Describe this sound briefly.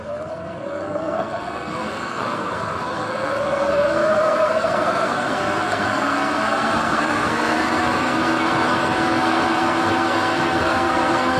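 Sur-Ron electric dirt bike pulling away.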